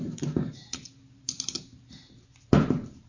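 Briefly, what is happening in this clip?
Small clicks and taps of a 2.5 mm hex key working the cheek riser screws on a Magpul CTR carbine stock while they are tightened.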